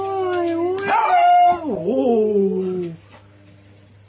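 A small long-haired dog giving long, wavering howl-like whines that slide up and down in pitch, loudest a little after a second in, stopping about three seconds in.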